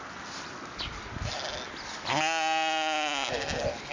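A sheep bleating once: a single long, loud call lasting a little over a second, starting just past halfway.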